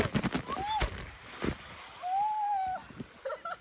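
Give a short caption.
Zip line trolley running along its steel cable with a steady hiss.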